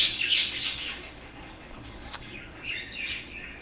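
A small bird chirping faintly, in short high-pitched bursts that are loudest near the start, with a couple of light clicks.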